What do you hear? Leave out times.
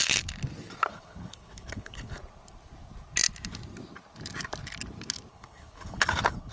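Freshwater pearl mussels being handled open: irregular clicks and scrapes of shell against shell and concrete.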